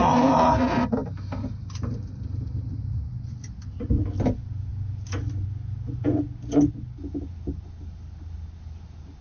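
A long metal grabber tool scraping and clicking inside a boat's fuel tank as it fishes for the stuck fuel pickup tube. There is a longer scraping rustle in the first second, then scattered light knocks and clicks, over a low steady hum.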